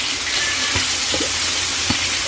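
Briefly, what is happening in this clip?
Sliced onions and carrots frying in a pan, making a steady sizzling hiss with scattered small pops and crackles.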